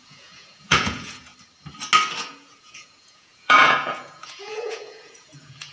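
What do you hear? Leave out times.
Stainless-steel idli steamer pot and its lid being handled: a handful of sharp metallic clanks and knocks. The loudest.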